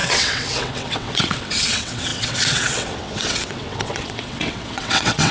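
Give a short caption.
Wooden paint stir stick scraping thick primer out of a plastic cup into a glass mason jar: soft rubbing and scraping strokes, with several light knocks scattered through.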